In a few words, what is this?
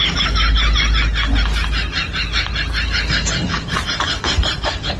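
laughter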